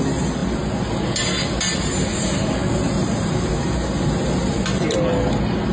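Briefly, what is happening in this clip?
Metal teppanyaki spatulas clinking and scraping on a steel griddle: a handful of short sharp clinks spread through, over a steady low background hum.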